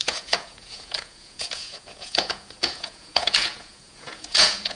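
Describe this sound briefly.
Paper trimmer used on card stock: irregular clicks and short rustles as the carriage is slid along the clear rail and the sheet is handled.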